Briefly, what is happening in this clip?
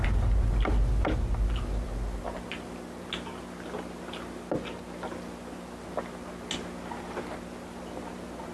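Close-miked eating of spicy fried dumplings: scattered sharp crunches and clicks from chewing and wooden chopsticks.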